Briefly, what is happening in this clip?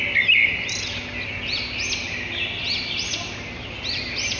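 Small birds chirping and twittering, many quick chirps overlapping.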